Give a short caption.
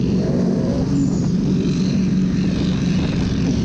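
Yamaha GP1800R personal watercraft's 1.8-litre four-cylinder four-stroke engine running at speed.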